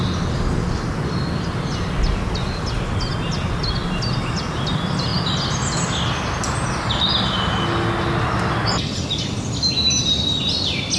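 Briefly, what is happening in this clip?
Several small birds chirping and singing, many short high calls and trills overlapping, over a steady low background noise.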